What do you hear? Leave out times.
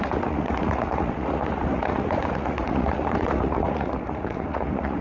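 Shallow muddy floodwater rushing across a yard, a steady wash broken by many small splashes and gurgles.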